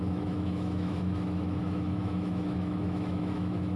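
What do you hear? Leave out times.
Onions frying in oil in a large steel kadhai under a steady hum.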